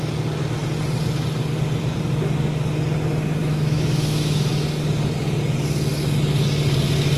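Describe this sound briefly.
Amphibious assault vehicle's diesel engine running with a steady low drone, growing louder as the tracked vehicle comes through the shallows toward the beach.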